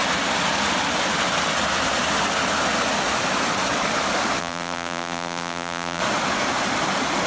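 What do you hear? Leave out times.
Muddy storm runoff rushing down a steep drainage slope in a loud, steady wash of water.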